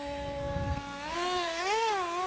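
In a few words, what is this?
RC plane motor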